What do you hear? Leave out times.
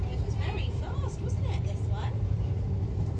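Steady low rumble of a diesel-locomotive-hauled passenger train running along the line, heard from inside the coach.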